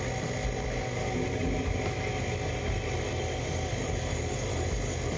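Crane engine running steadily, heard from inside the operator's cab, with a constant low rumble.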